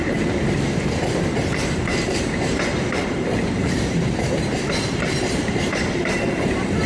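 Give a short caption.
Passenger train coaches running past close by, their wheels clicking over the rail joints in an irregular rapid series.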